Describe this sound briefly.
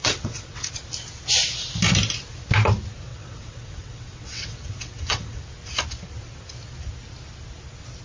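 Scattered light clicks and taps of small tools being handled on a workbench.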